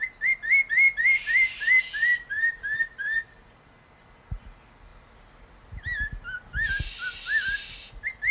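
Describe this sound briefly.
Chestnut-hooded laughingthrush singing.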